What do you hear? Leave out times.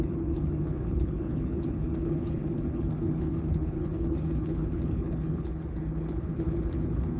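Car driving at motorway speed, heard from inside the cabin: a steady low drone of tyre and engine noise.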